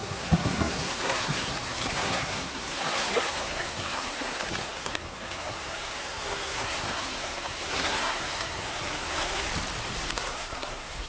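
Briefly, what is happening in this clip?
Gusty wind blowing across the microphone over a steady hiss of rain and choppy water.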